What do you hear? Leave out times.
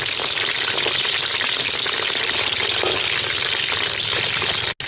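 Whole fish deep-frying in hot oil in a wok.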